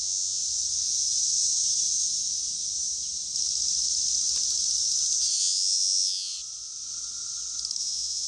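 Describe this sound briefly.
Brood X periodical cicadas chorusing: a steady high-pitched drone.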